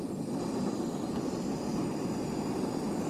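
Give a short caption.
Snow Peak GigaPower canister stove burning at full flame under a saucepan of water heating toward the boil: a steady rushing noise.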